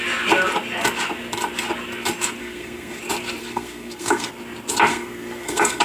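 Kitchen knife chopping green bell pepper into small cubes on a plastic cutting board: irregular light taps of the blade on the board, with several louder strokes about a second apart in the last few seconds.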